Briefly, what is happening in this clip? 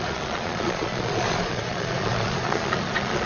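Suzuki Samurai engine running at low revs as the 4x4 crawls slowly over rocks.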